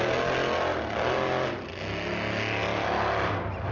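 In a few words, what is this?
monster truck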